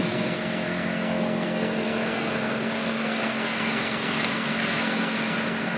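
Motorboat under way at speed, its engine running steadily under a constant hiss of rushing water and wind.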